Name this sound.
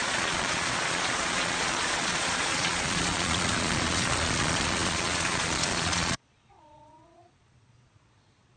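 rain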